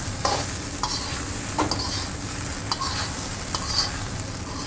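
Vegetable fried rice sizzling in a hot wok while a spatula tosses and stirs it. Steady frying hiss, with a scrape or knock of the spatula against the wok every half second to a second.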